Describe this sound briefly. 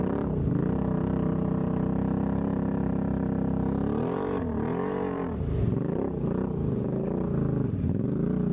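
ATV engine revving hard under load in a mud hole.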